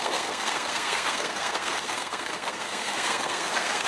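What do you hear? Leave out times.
Freight train cars rolling steadily past, with steel wheels running on the rails.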